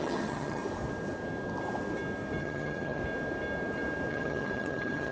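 Rumble of a Canadian National mixed freight train moving off after its last cars have passed. A thin steady high tone comes in about half a second in and holds.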